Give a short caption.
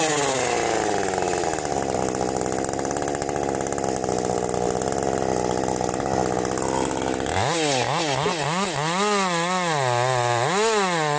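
Husqvarna 550 XP Mark II two-stroke chainsaw running at high revs, cutting firewood. Stretches of steady cutting noise alternate with three spells where the engine pitch swings quickly up and down.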